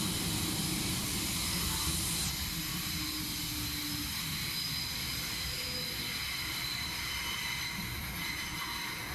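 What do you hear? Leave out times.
MTR M-Train subway car running through a tunnel, heard from inside the car.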